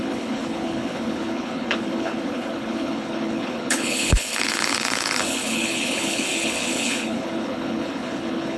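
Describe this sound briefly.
TIG welder arc on steel: three short welds, each starting with a sharp crack as the arc strikes.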